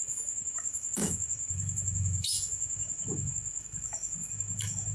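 A ladle stirring in an aluminium pot of coconut-milk stew, knocking sharply against the pot twice, about a second and a half and nearly two and a half seconds in, with lighter clinks between. A steady high-pitched trill runs underneath.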